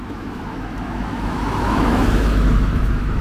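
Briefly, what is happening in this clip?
A car passing by on the road.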